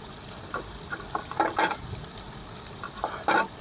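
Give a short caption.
Scattered light scratches and clicks on a thin clear plastic box as a small lizard clambers about inside it.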